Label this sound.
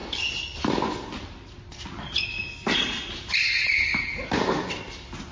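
tennis ball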